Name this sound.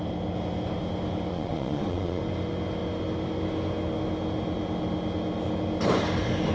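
metro train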